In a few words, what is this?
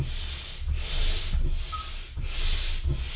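air pump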